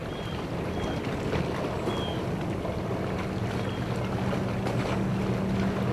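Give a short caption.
Lakeside ambience fading in: a motorboat engine's steady low drone over outdoor background noise.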